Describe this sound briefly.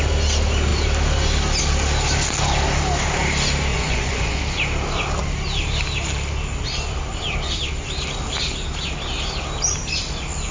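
Field Marshal 6 hp single-cylinder water-cooled diesel engine, a slow-speed Lister CS type, running steadily at low speed of about 650 rpm with a low, even thudding. Birds chirp briefly over it.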